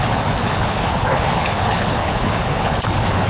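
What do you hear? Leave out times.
Steady low rumble of outdoor background noise.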